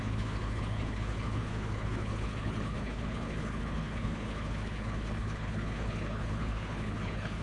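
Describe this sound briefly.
Perkins-engined 20 kW diesel generator set running steadily under load, together with the resistive load bank it is powering.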